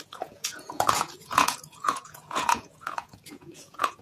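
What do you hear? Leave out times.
Close-up biting and chewing of hard dry clay chunks: many crisp crunches at an uneven pace.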